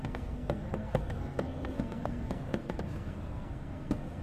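Indoor shop ambience: a steady low hum with scattered, irregular light clicks and taps.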